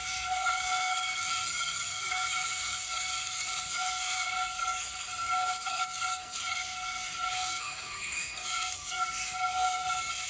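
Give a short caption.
Garden hose spray nozzle jetting water onto a cast iron skillet to rinse off the lye after a soak in the lye tank.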